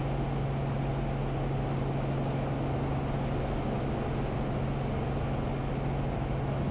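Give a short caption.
Robinson R44 Raven II helicopter heard from inside the cabin while hovering: the six-cylinder piston engine, rotors and drivetrain making a steady drone with a strong low hum.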